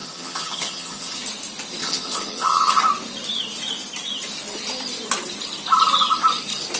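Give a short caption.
Caged zebra doves (perkutut) cooing.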